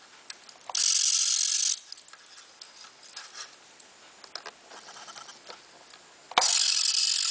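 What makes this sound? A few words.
retract mechanism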